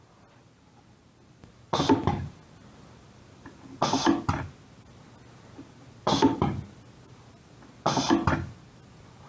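Pneumatic trainer circuit worked by hand: four short bursts about two seconds apart, each a few sharp clacks from the push-button valve and cylinder with a quick rush of air.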